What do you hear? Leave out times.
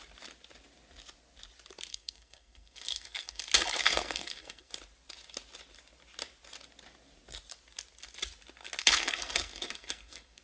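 Foil trading-card packs torn open and pulled apart by hand, one after another.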